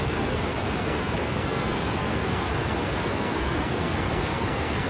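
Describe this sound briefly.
Masutobi Falls on the Katashina River: a steady rush of abundant whitewater pouring over and churning between rock ledges.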